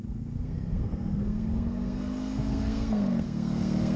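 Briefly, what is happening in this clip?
Motorcycle engine accelerating hard.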